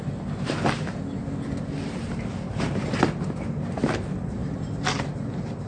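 Cardboard boxes rustling and crackling a few times as a person kneels and sits down on them, over a steady low hum.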